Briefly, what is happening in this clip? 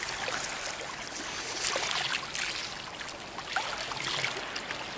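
Shallow sea water lapping gently at a sandy shore, a steady wash with scattered small splashes.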